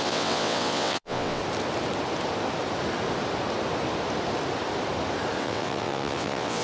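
Steady rush of fast-flowing river water, an even hiss-like noise with no distinct events, broken by a sudden cut about half a second in before the same rushing sound resumes.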